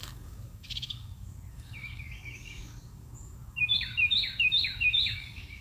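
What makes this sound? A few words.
songbird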